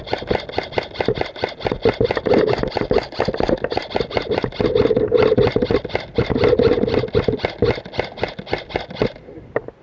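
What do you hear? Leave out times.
Airsoft electric gun (AEG) firing long full-auto bursts: a fast rattle of shots over a steady motor whine.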